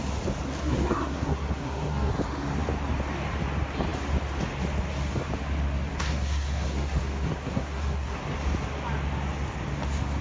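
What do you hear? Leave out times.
Busy store checkout: voices talking in the background over a steady low hum, with intermittent rustling and clicks as plastic shopping bags are handled.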